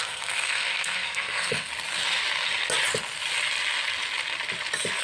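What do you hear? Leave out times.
Egg chow mein noodles being stirred and tossed in a steel kadai with a spoon and hands.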